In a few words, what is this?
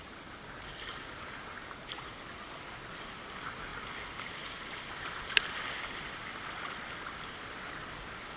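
kayak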